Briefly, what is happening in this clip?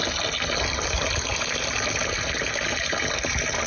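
Milky, soapy flush water draining from a truck radiator's bottom drain plug and splashing onto the pavement in a steady stream.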